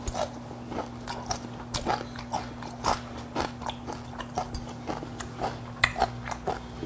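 A person chewing a crunchy mouthful of food: irregular crisp crunches, a few a second, over a steady low electrical hum.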